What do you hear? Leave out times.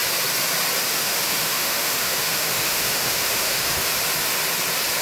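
Waterfall: a steady, unbroken rush of water falling down a rock face.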